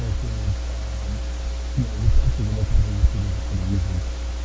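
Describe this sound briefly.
Steady low electrical hum with irregular, muffled low thumps and indistinct sounds coming and going.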